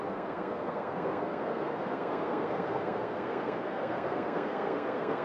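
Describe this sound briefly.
Fast-flowing river rushing steadily over rocks and shallow rapids.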